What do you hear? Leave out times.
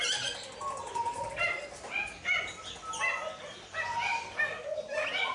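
Aviary birds calling: a dense chorus of short, repeated calls overlapping one another without a break.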